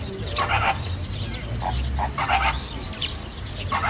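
A flock of flamingos calling, short calls from several birds coming in clusters about every second or so, over a steady low rumble.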